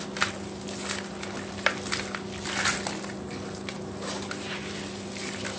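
Gritty white cement chunks being squeezed and crumbled by gloved hands in a basin of milky water: wet squishing and crunching, with a few sharp crunches, over a steady low hum.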